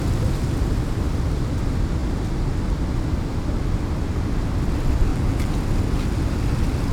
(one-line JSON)
{"title": "groß neuendorf, oder: river bank - the city, the country & me: oak tree", "date": "2015-01-03 15:09:00", "description": "stormy afternoon, leaves of an old oak tree rustling in the wind, barking dog in the distance\nthe city, the country & me: january 3, 2015", "latitude": "52.71", "longitude": "14.40", "altitude": "7", "timezone": "Europe/Berlin"}